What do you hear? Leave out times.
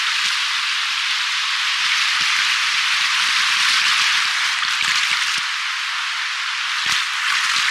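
Soft ocean waves washing.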